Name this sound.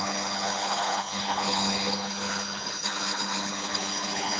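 CNC router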